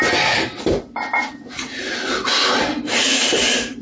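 A man breathing hard, three long, heavy breaths, while winded from grip and strength training. A short knock comes about a second in.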